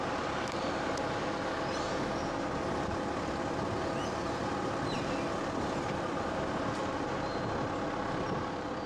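Holden Rodeo four-wheel drive running along a sandy bush track, heard from inside the cab: steady engine and road noise with two sharp clicks about half a second in. The sound fades out near the end.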